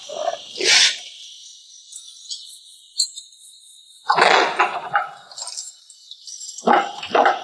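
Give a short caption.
Short, broken bursts of a person's voice, several of them with pauses between, over a steady hiss.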